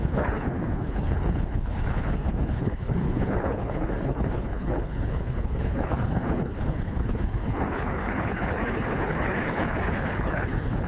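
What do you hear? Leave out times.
Wind rushing over a helmet camera's microphone during a parachute descent under canopy: a loud, steady buffeting with a few stronger gusts.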